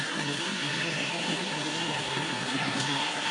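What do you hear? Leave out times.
iRobot Roomba 880 robot vacuum running on carpet: a steady motor whir with a thin, even whine over it.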